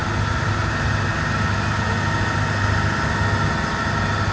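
Engine of heavy machinery on a construction site running steadily at a constant speed: an even low hum with a steady higher whine over it.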